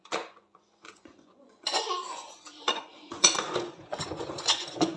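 Dishes clinking and clattering as they are hand-washed at a kitchen sink. There is a single knock about half a second in, then a busy run of clatter from about two seconds on.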